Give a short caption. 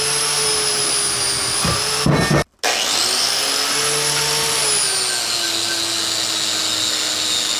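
Flux-core arc welding crackling and sizzling steadily.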